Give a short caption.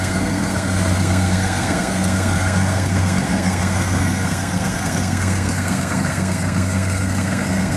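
Kubota rice combine harvester running under load as it cuts rice: a steady diesel engine drone with the clatter and whir of the header and threshing mechanism, growing gradually louder as the machine comes closer.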